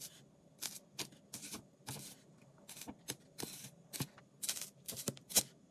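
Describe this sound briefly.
Irregular crackling bursts of a small electric arc where a battery-fed graphite rod touches and is drawn along aluminium foil, burning through it.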